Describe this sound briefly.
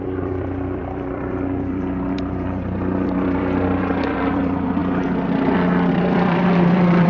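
A low-flying aircraft passing overhead.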